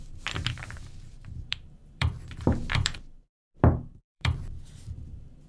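Wooden toy blocks knocking as they are picked up and set down on a table: about a dozen short, sharp clacks at uneven intervals.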